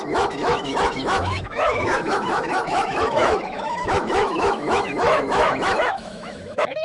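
Dogs barking and yelping, several calls overlapping in a continuous tumble that thins out about five and a half seconds in.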